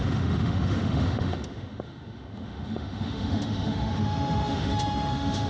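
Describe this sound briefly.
Freight train rolling past: tank cars and autoracks clattering on the rails over a steady low rumble.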